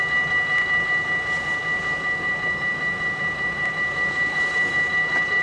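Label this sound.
crossing bell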